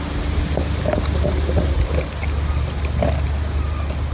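Large dog gnawing on a hand-held bone: irregular crunches and clicks of teeth on bone over a steady low hum.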